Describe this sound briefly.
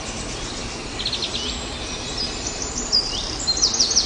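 Small birds chirping in the background, a scattered run of short, high chirps and quick trills over a faint steady background noise.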